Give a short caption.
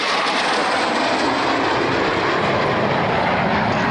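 Jet roar of Blue Impulse Kawasaki T-4 jets flying past in formation.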